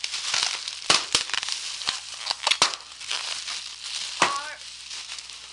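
Clear plastic bubble wrap and bags crinkling as they are handled and pulled from a cardboard box, with several sharp snaps about 1 to 3 seconds in.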